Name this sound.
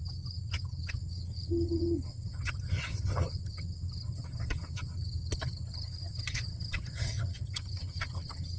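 insects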